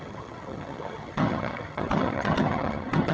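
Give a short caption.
Aerial fireworks shells bursting.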